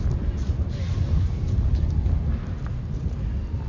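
Outdoor ambience dominated by a steady low rumble, typical of wind buffeting a handheld microphone while walking, with a few faint clicks and distant voices.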